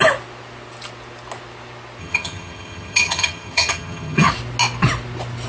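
Metal spoon clinking against a ceramic bowl of hardtack biscuits in milk: a scattering of short, sharp clinks, most of them between about three and five seconds in.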